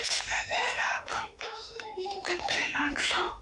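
A woman whispering, with many sharp clicks and taps mixed in.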